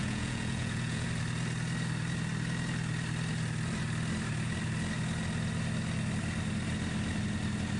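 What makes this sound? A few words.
motorcycle engine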